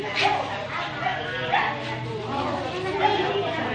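A dog barking as it begs for food on its hind legs, amid children's chatter.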